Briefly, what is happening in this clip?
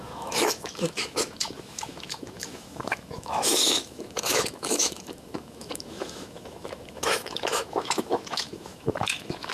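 Close-miked eating sounds of a person biting and chewing red-braised pork belly.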